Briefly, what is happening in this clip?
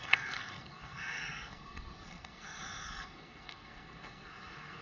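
Crows cawing overhead, a series of short harsh calls.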